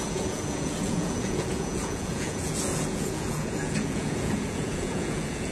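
Freight train of open-top wagons passing close by: a steady noise of wheels running over the rails, with rattling and a few light clicks. A faint high-pitched whine is present for about the first half.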